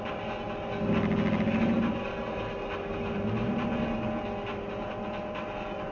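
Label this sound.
car horn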